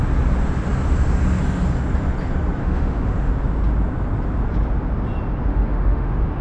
Triest, Via dell'Istria, Italy - tunnel roar
short walk into the tunnel
recorded binaural (as almost all my other recordings) with sony pcm-d50 and microphones, kindly given and made by Udo Noll